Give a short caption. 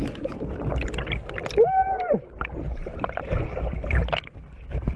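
Water splashing and churning right around the microphone during a plunge into a muddy pool, with many knocks and a low rumble.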